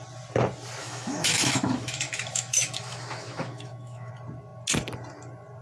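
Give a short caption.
Wire cutters snipping the ends of a power cord's wires, with hand tools handled on the bench.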